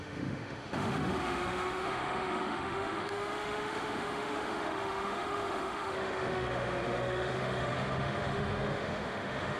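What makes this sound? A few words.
tractor engine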